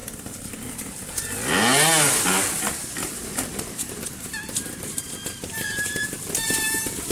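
Trials motorcycle engine blipped twice, each a quick rev up and back down, about one and a half seconds in and again near the end, with a few short high-pitched tones in between.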